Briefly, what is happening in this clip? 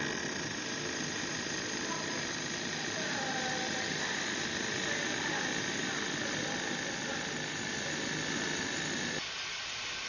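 Steady hissing machine noise from a laser engraving setup working on acrylic, with air and fume extraction running.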